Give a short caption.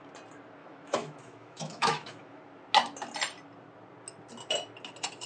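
Dishes and metal utensils clinking and clattering in a commercial kitchen: irregular sharp knocks, several of them loud, over a steady low hum.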